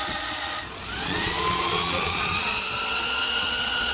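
Electric drum drain auger (drain snake) motor running, cutting out briefly about a second in, then spinning back up with a rising whine that levels off.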